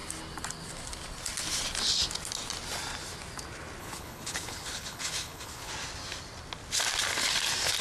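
Rustling with scattered light clicks and knocks, and a louder, denser stretch of rustling near the end.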